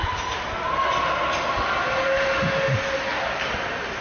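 Ice hockey rink sound during live play: a steady hiss of skate blades on the ice, with a few faint stick clacks and distant player voices.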